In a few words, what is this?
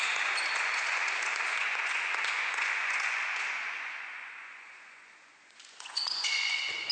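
applause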